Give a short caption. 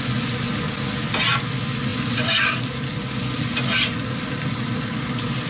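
Food sizzling on a pellet grill's grate, with several short scrapes of a metal spatula against the grate as patties are turned, over a steady low hum.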